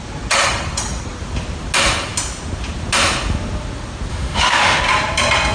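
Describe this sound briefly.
Kitchenware handled at a stove: a few separate sharp clacks of pots, lids or utensils being set down.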